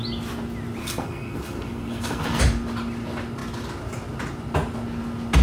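A few sudden knocks and thuds, one about halfway and the loudest near the end, over a faint steady hum.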